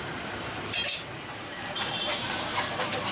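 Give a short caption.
Metal spatula clinking against a large flat griddle (tawa) as parathas are turned.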